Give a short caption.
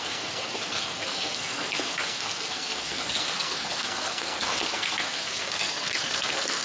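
Heavy rain falling steadily: a constant rain hiss with frequent sharp ticks of drops splashing close by.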